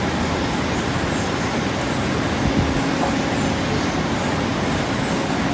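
Outdoor ambience: a steady low rumble, with faint high chirps repeating throughout and a single soft thump about two and a half seconds in.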